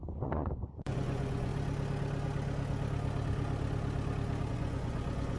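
Belarus tractor's diesel engine running steadily, heard from inside the cab, setting in abruptly about half a second in. Before it, faint rustling and crunching of sheep feeding on hay.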